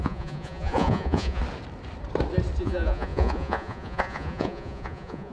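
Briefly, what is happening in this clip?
Tennis rally on a clay court: a serve.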